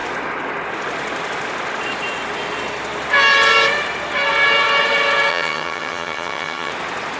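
Diesel locomotive air horn sounded twice, a short blast and then a longer one, each a chord of several tones, over the steady rumble of a train at the station.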